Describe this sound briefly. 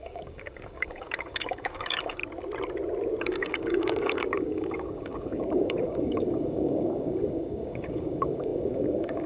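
Stream water gurgling and sloshing around a half-submerged action camera, muffled and uneven, with scattered splashes and clicks.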